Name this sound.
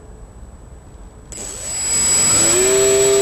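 RC plane motor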